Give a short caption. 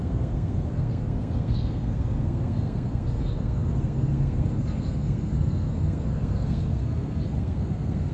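Outdoor garden ambience: a steady low rumble under a continuous high-pitched insect drone.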